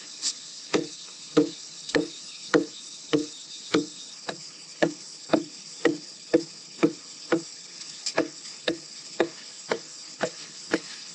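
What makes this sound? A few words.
bark pounding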